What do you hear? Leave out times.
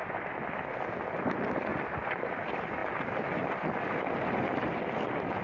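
Vehicle tyres rolling slowly over a gravel road: a steady rushing noise with scattered sharp clicks of stones.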